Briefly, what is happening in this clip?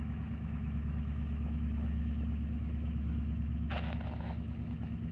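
Ford E-350's 7.3 Power Stroke V8 turbodiesel, fitted with a Holset HX50 turbo, hybrid injectors and a dual 5-inch exhaust, idling steadily.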